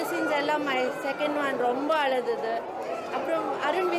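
Speech only: a woman talking without pause.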